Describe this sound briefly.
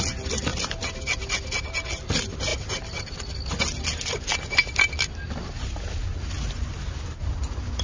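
Cleaver blade scraping scales off a whole barracuda on a wooden chopping board, in quick rasping strokes.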